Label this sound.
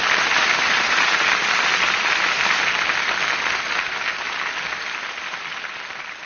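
audience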